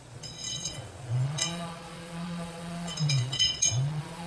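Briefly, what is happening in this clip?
A bristle paintbrush rubbing oil over a cast iron pot lid, with a hissy scrubbing sound.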